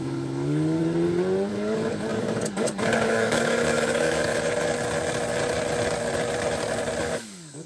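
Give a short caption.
Twin-turbo Suzuki GSX-R1000 drag bike's four-cylinder engine idling steadily.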